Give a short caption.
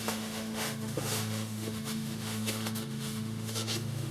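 Scattered rustling and clicking handling sounds as an insulation blanket is worked around a camper fridge's cooling unit, over a steady low hum.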